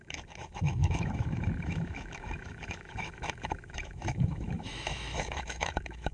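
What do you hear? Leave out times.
Underwater sound of a diver breathing on a regulator.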